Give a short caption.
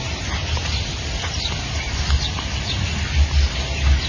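Outdoor paddy-field ambience: small birds chirping in short, repeated notes over a steady high-pitched whine and a continuous low rumble.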